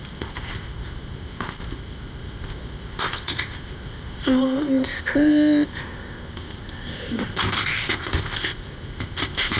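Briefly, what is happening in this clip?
Slime being stirred in a bowl: irregular clicks, taps and short scrapes of the utensil against the bowl.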